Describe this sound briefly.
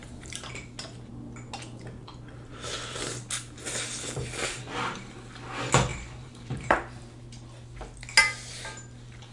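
Eating sounds.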